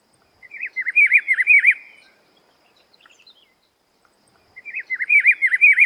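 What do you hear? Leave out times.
Rufous-browed peppershrike (pitiguari) singing.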